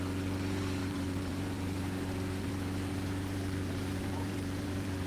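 Gasoline-powered inflator fan running steadily at a constant pitch, blowing air into a hot air balloon envelope during the cold-inflation stage.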